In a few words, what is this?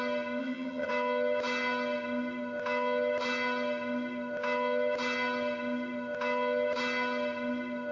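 church bell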